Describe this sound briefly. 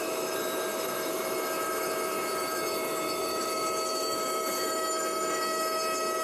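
CNC router spindle milling rough wood boards.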